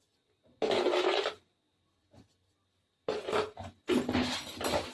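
Salt being scraped and shifted around the bottom of a metal kadhai, in short scratchy bursts: one about half a second in, then several close together from past halfway.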